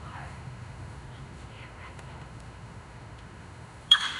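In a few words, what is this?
bat hit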